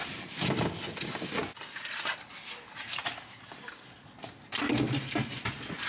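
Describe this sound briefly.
Handling noise on a plastic chicken-run cover and its wire mesh.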